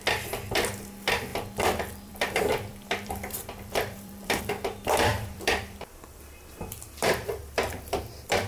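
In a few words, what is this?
spoon stirring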